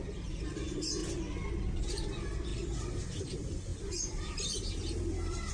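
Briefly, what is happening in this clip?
Domestic pigeons cooing low and repeatedly, with short high chirps from small birds now and then.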